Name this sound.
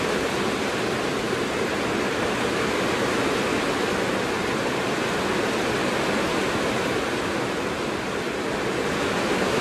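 rain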